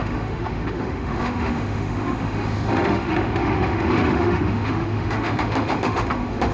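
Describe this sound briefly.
Tracked hydraulic excavator at work: its diesel engine runs steadily, with intermittent clanks and rattling.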